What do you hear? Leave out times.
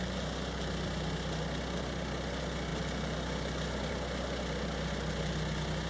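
Woodland Mills HM126 bandsaw sawmill's gasoline engine running steadily under load while the band blade saws lengthwise through a log.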